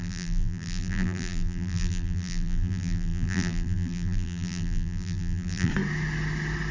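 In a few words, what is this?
baler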